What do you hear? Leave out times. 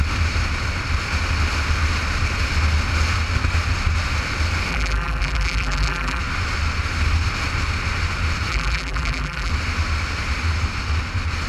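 Motorcycle riding at a steady cruising speed, with a steady low wind rumble buffeting the camera microphone over the engine and road noise.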